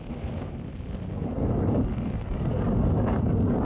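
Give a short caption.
Strong wind buffeting the microphone.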